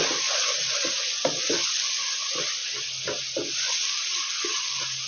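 A tomato-onion masala with ground spices sizzling in oil in a karahi. A wooden spatula stirs and scrapes it against the pan in repeated short strokes as the spices are fried.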